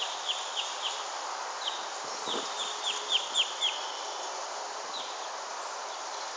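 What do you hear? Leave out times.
A songbird singing: quick runs of short, high notes, each slurring downward, in several phrases.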